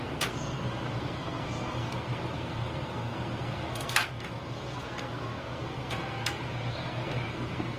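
Steady hum of a small restaurant kitchen's ventilation, with a few sharp clinks of cooking utensils, the loudest about four seconds in.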